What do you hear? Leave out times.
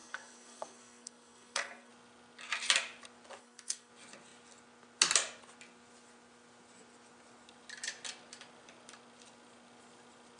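Metal parts of a .22 rifle and its quick-attach sling hardware clicking and knocking as the rifle is reassembled and the sling fitted: scattered sharp clicks.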